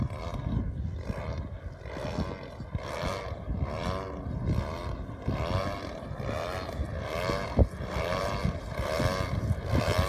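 DA 60 single-cylinder two-stroke gas engine of a large-scale Extra 300 RC aerobatic plane running in flight. Its pitch wavers up and down about twice a second, and it grows louder near the end as the plane comes close. Wind rumbles on the microphone underneath.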